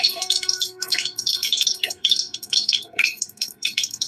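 Hot mustard oil, left over from frying cauliflower, crackling in an empty steel kadhai with irregular small pops.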